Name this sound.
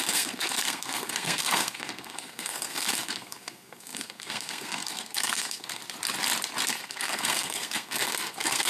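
mailing bag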